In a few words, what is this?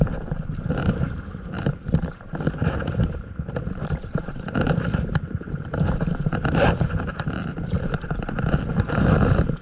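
paddleboard water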